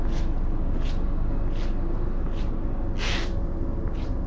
recorded on night ferry travemuende - trelleborg, july 19 to 20, 2008.